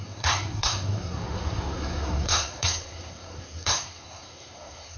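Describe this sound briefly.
About a dozen sharp metal-on-metal taps and clinks from hand tools, coming in pairs and small groups, as a steel rod or bit is worked at an electric drill's chuck.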